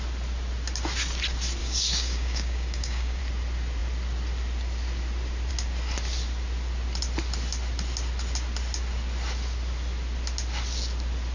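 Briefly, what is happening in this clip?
Computer mouse buttons clicking at irregular intervals, some clicks in quick pairs, over a faint steady low hum.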